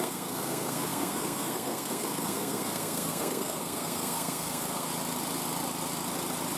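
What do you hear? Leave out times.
Small gas engine of a homemade motorized dog sled running steadily under way.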